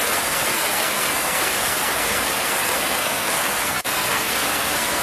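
Steady rain, an even hiss without distinct drops, that cuts out for an instant about three and a half seconds in.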